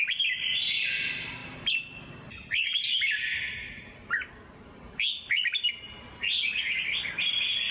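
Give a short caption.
Red-whiskered bulbul singing.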